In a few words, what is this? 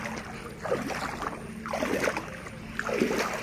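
water splashing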